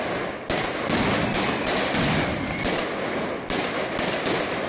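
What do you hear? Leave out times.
Mascletà: a dense string of ground firecrackers (masclets) going off in rapid succession.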